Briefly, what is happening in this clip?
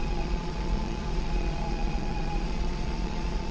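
Truck-mounted felling crane at work: the carrier's engine running steadily to drive the crane, with a whine that wavers up and down in pitch as the crane is operated.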